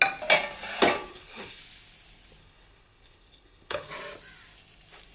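Cookware handled on a kitchen counter: three sharp knocks and clinks of a non-stick frying pan and aluminium lid within the first second, then a faint steady hiss, and another knock about four seconds in as a cooked bread pizza base is slid from a plate into the pan.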